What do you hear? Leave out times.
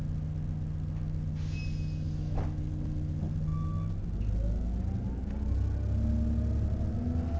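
Orion VII city bus heard from inside the cabin.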